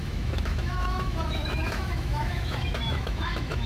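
Small metal needle file scraping in short strokes inside the plastic hub bore of a fan blade, enlarging the hole for the shaft. A steady low rumble and faint voices sit underneath.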